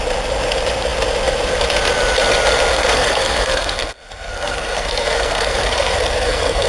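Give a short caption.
LGB Spremberger 040 garden-scale model locomotive and its short parcels train running on track.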